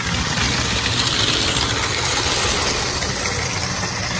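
LEGO Disney Railroad steam locomotive and tender (set 71044) running steadily around plastic LEGO track, driven by a Powered Up train motor in the tender.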